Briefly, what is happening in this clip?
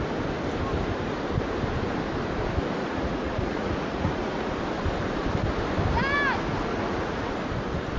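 Steady ocean surf washing onto a sandy beach.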